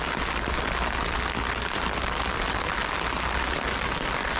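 Steady light rain falling on a wet street: an even patter with a few sharp ticks of single drops here and there.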